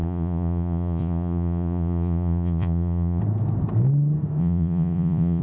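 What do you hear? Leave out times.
2009 Nissan 370Z's 3.7-litre V6, heard from inside the cabin through a Fast Intentions exhaust with 18-inch carbon-fibre resonators and non-resonated high-flow cats, cruising with a steady low drone.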